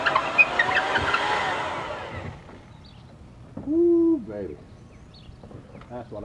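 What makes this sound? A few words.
power drill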